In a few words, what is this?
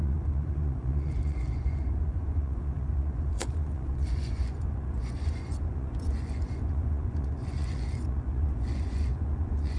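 rumble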